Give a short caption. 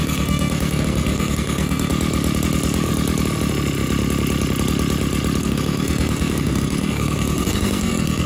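Mitsubishi TU26 brush cutter's small two-stroke engine idling steadily after a test start.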